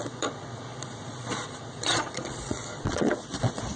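Handling noise: a few scattered clicks and knocks of LEGO pieces and the handheld camera being moved, the loudest a dull knock about three seconds in.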